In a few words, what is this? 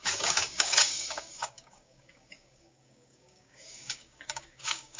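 chewing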